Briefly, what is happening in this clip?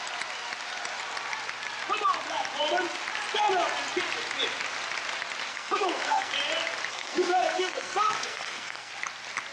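Audience applauding steadily, with scattered voices calling out and talking within the crowd.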